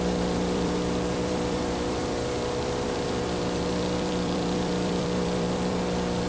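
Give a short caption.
Steady electrical hum with a constant hiss and no other sound.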